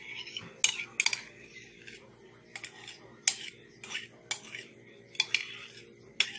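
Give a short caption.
Metal spoon scraping thick mayonnaise out of a ceramic mug.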